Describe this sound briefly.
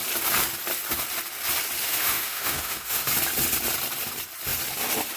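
Aluminium foil crinkling and crumpling as it is wrapped and pressed by hand around a parchment-paper parcel, an irregular crackle that goes on throughout.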